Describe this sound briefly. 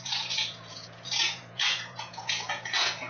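Foil wrapper of a 2006 Panini World Cup trading card pack crinkling and tearing as it is pulled open by hand, in a run of short, uneven crackles.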